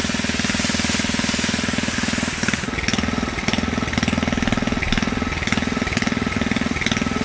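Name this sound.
sprayer pump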